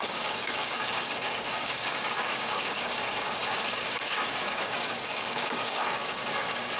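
Hot oil in a Weston 12-cup electric deep fryer giving a steady, even sizzle. A few light clicks come from the fryer's lid and basket being handled, the sharpest about four and five and a half seconds in.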